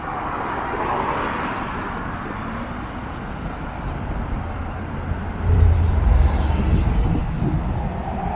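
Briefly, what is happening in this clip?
Street traffic: cars driving along a two-lane road.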